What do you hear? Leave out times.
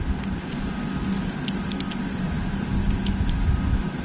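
Irregular light clicks and taps, often in quick little clusters, of a blue jay pecking and picking at its food, over a steady low hum.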